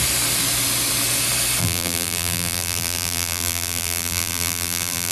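Cold water running from a kitchen tap into a stainless steel bowl of raw chicken breasts: a steady, even hiss of pouring water.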